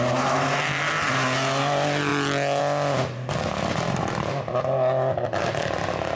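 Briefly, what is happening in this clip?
Opel Corsa Rally4 rally car's turbocharged three-cylinder engine at hard throttle on a series of passes, revving up and down through the gears. Each pass is cut off suddenly by the next.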